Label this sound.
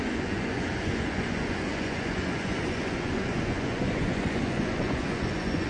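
freight train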